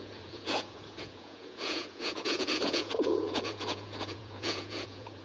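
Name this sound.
handling noise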